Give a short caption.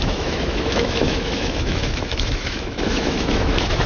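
Wind buffeting the microphone over the rumble of a Onewheel GT's tyre rolling on a dirt trail.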